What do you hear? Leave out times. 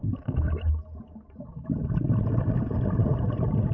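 Scuba diver breathing through a regulator underwater.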